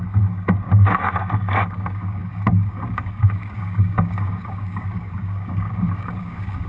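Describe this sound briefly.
Water rushing and splashing along the hull of a Lightning sailboat sailing upwind, with wind buffeting the microphone.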